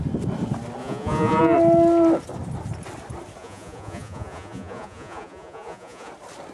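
A belted cow mooing once: a single call just over a second long, dipping slightly in pitch at its start, then holding steady before it cuts off.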